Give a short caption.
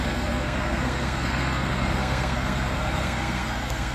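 JCB 3DX backhoe loader's diesel engine running steadily while its backhoe arm digs sandy soil.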